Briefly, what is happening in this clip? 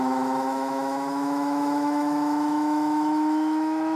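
Cuisinart DGB-400's built-in coffee grinder running, grinding whole coffee beans: a loud, steady motor whine that rises slowly in pitch.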